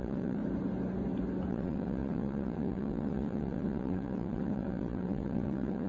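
A steady low mechanical hum with one constant low tone, unchanging throughout: background noise from something running nearby.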